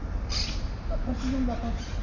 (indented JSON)
{
  "date": "2011-02-03 11:01:00",
  "description": "Brussels, Parc Tenbosch, football training.\nIxelles, Parc Tenbosch, entrainement de foot.",
  "latitude": "50.82",
  "longitude": "4.36",
  "timezone": "Europe/Brussels"
}